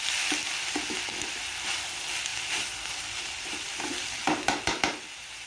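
Chopped onion, capsicum and curry leaves sizzling in hot oil in a metal kadai, stirred with a metal spatula that scrapes and clinks against the pan. The sizzle is a steady hiss, with a quick run of clinks about four and a half seconds in.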